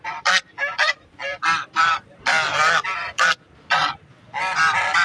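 A pair of domestic geese honking over and over, about a dozen loud calls in quick succession, mostly short, with a longer drawn-out honk a little past midway and another near the end.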